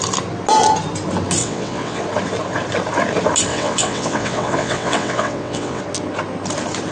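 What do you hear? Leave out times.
Wire whisk beating thick bajji batter in a stainless steel saucepan, its wires clicking irregularly against the pan.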